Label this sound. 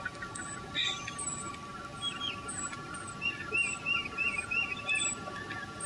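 bird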